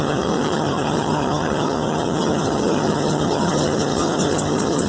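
Metro Red Line subway car (Breda A650) heard from inside, with steady wheel-on-rail and running-gear noise as it pulls into a station.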